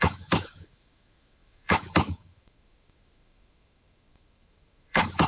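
Computer mouse double-clicking close to the microphone: three pairs of sharp clicks, with quiet between them.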